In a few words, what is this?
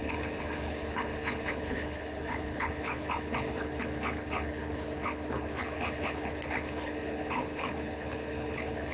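scissors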